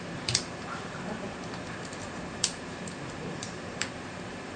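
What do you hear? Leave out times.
Lock pick and tension tool working the five pin tumblers of a brass Master No. 160 padlock: scattered small metallic clicks.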